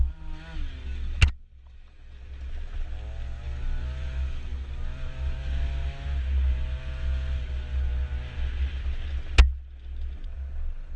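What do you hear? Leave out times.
Scooter engine revving up and down as the throttle opens and closes on a rough dirt track, with steady wind rumble on the microphone. A handful of sharp knocks from bumps cut through, and the engine briefly drops off after some of them.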